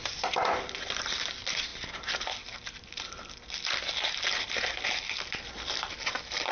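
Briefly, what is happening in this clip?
Clear plastic wrapping around a stack of printed circuit boards crinkling and crackling irregularly as hands pull and tear it open, with a few sharper snaps.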